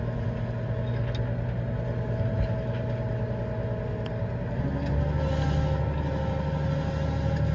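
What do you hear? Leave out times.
Tractor engine running while moving, heard close.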